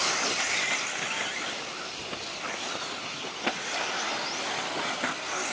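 1/10-scale electric four-wheel-drive RC buggies racing on dirt: motor whine and tyre noise on the loose surface, loudest at the start. A sharp knock about three and a half seconds in.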